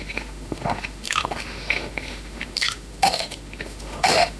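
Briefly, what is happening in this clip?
Close-miked ASMR eating sounds: a person biting and chewing food.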